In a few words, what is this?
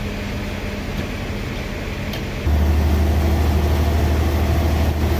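band saw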